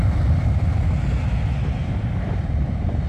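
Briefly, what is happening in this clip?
Boeing 717 airliner's two rear-mounted turbofan engines at takeoff thrust, heard from behind the jet.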